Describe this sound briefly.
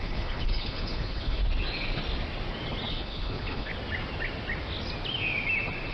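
Small birds singing and chirping in woodland.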